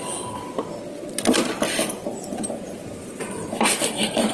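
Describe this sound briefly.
A knife scraping along the side of a cavalli (jack fish) on a wooden chopping board, cleaning the fish. It comes in short spells of quick strokes.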